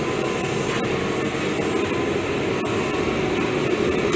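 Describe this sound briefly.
Steady hissing and humming noise from running workshop equipment.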